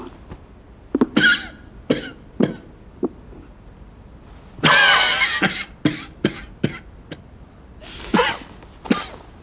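A man coughing in a series of short, harsh coughs, the longest and loudest bout about five seconds in.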